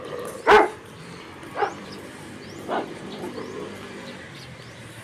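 A dog barking three times, about a second apart, the first bark the loudest and the later ones fainter.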